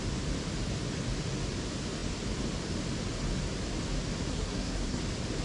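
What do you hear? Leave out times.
Steady rush of flowing water, an even unbroken noise.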